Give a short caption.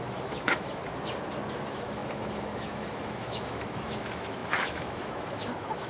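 Steady outdoor ambience of a waiting spectator crowd.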